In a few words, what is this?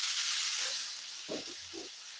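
frying food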